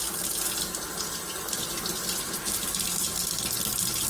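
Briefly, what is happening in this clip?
Kitchen faucet running steadily into a stainless-steel sink, the stream splashing as pieces of catfish are rinsed under it.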